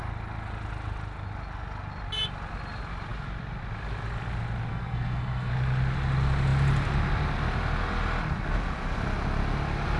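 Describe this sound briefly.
KTM Duke 690's single-cylinder engine running on the move.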